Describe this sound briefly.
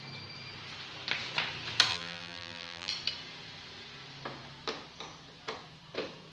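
Irregular sharp metallic clicks and taps, about a dozen, from a hand tool working loose the bolts that hold a motorcycle's side body panel, over a faint low hum.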